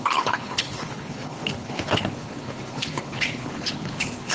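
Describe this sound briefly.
People slurping and chewing cold naengmyeon noodles, with chopsticks clicking and tapping against large stainless steel bowls; a few longer slurps stand out among the many small clicks.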